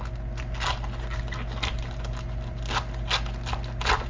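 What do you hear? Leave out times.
Wrapper of a Spectra football card pack being torn open and crinkled by hand: a run of crisp crackles and rustles.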